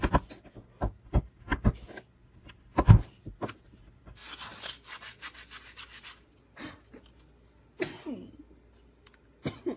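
A small hand gouge digging and scraping into the bowl of a white oak spoon in a string of short, sharp clicks and scrapes. About four seconds in comes a couple of seconds of quick, rasping rubbing strokes on the wood.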